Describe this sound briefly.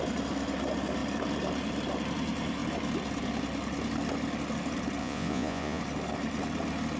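1959 Mercury Mark 55E two-stroke outboard with a Super Thunderbolt powerhead, freshly started and idling steadily.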